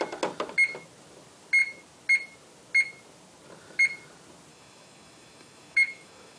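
Gent Xenex fire alarm control panel giving eight short, high key-press beeps at uneven intervals as its buttons are pressed.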